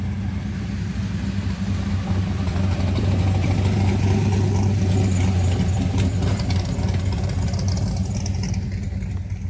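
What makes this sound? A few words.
car engine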